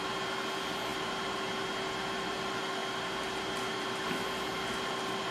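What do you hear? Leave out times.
Steady whirring hum of running lab equipment fans, with a few faint steady tones.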